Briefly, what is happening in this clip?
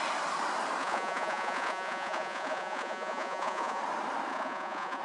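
City buses and cars driving past in street traffic, engine and tyre noise swelling and fading as each goes by. A yellow city bus passes first.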